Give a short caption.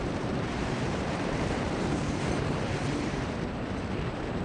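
Wind rushing over the onboard camera of an electric RC model plane, a ParkZone T-28 Trojan.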